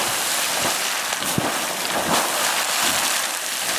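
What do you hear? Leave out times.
Geyser erupting: hot water jetting and splashing back into its pool in a steady rushing hiss, with wind buffeting the microphone in low thumps.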